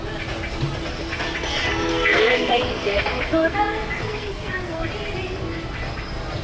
環東黃昏市場, Zhongli Dist., Taoyuan City - traditional market
Traditional market, traffic sound
Taoyuan City, Taiwan, 1 August, ~17:00